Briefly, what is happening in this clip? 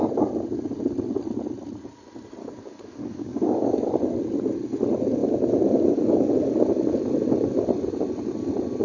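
Wind rushing over the microphone of a moving small motorcycle, with its engine and road noise underneath, swelling and dropping unevenly.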